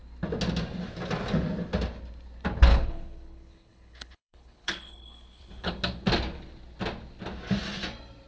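Kitchen handling sounds at an ESCO oven: a metal baking tray clattering and scraping on the oven rack, the oven door shutting with a heavy thump about three seconds in, then clicks of a control knob being turned and more scraping as the tray is slid out near the end.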